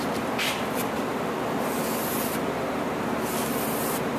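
Pencil scratching along the edge of a propeller pattern as it is traced onto a wooden blank: a short stroke, then two longer strokes of about a second each.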